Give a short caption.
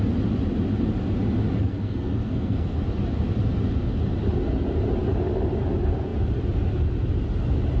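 Automatic car wash working over the car, heard from inside the cabin: its brushes and water spray make a loud, steady wash of noise on the body and windows.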